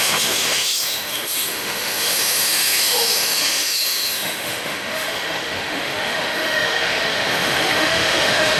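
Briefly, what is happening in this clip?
CSX manifest freight train's tank cars and boxcars rolling past at close range.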